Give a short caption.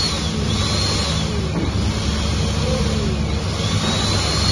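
Suction motor of a ZLC-2000 vacuum seed counter being switched on and off for a quality test.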